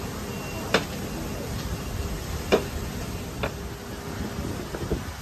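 Four short sharp knocks or clicks, spaced irregularly, over a steady low background noise.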